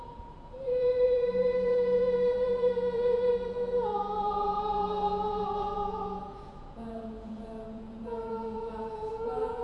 loading... - 2 students singing in a hall
מחוז ירושלים, ישראל, 30 April 2018, 12:40